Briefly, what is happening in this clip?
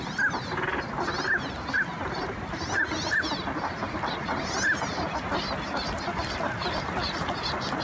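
Northern pintails calling from the water.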